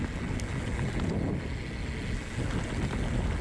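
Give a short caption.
Wind buffeting a ride-mounted camera's microphone while a mountain bike rolls down a dirt trail, with the tyres rumbling over the ground and frequent short knocks and rattles as the bike goes over bumps.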